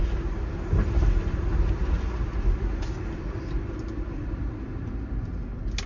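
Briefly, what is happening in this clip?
Car cabin noise while driving.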